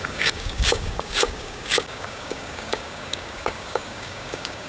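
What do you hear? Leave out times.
Large kitchen knife chopping spring onions and garlic on a wooden chopping board: about a dozen sharp knocks at an uneven pace.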